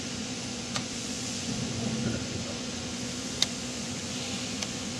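Steady low hum and hiss with a few short, sharp clicks, the loudest about three and a half seconds in: circuit breakers in a slitting machine's electrical cabinet being switched by hand.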